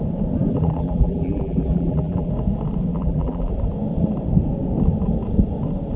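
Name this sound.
players' voices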